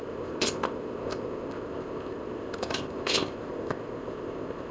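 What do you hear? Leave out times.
A few small, sharp clicks and taps over a steady background hiss: a mascara tube and wand and a lipstick being handled while the makeup goes on.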